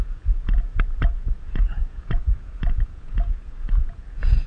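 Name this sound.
footsteps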